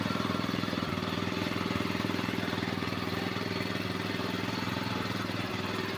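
A motor-driven machine running steadily with a fast, even chugging pulse.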